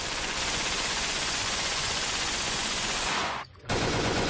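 Submachine gun firing on full automatic: one long burst of about three seconds, a brief break, then a second, shorter burst.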